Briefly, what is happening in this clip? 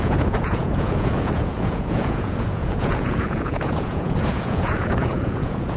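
Wind buffeting the microphone of a helmet-mounted GoPro on a moving bicycle: a steady, deep rushing noise.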